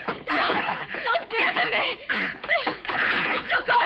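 Wordless voice sounds: a man laughing in short, breathy bursts.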